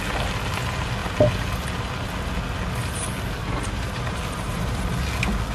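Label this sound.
simmering broth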